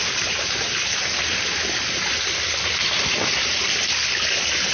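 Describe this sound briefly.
Steady rushing of running water.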